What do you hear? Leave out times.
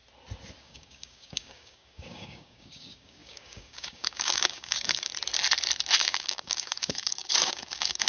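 Magic: The Gathering booster pack wrapper being torn open and crinkled by hand.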